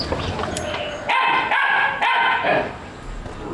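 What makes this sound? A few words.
dog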